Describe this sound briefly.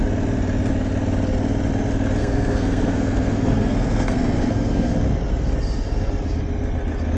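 Aprilia Tuareg 660's parallel-twin engine running under way off-road.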